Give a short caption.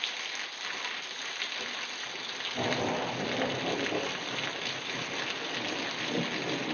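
Heavy rain pouring onto pavement and streets, a steady hiss of falling water.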